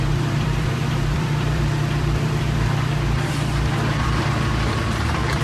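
Diesel engines of a mini excavator and an anchor drilling rig running steadily with a low, even drone, with a faint whine about three and a half seconds in as the excavator's hydraulic rod manipulator moves a drill rod.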